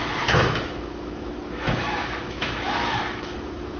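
A few soft knocks and rustles from a pleated window shade being pushed aside by hand, the sharpest knock about half a second in.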